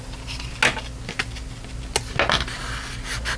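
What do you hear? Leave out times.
Paper envelopes and cards being handled on a table: a few light taps and clicks.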